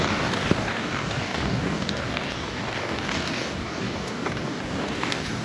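Steady rain falling on wet pavement, with scattered close drops ticking; the sound cuts out for an instant right at the start.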